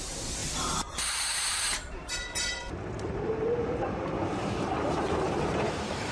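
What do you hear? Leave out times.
Electric tram running on its rails.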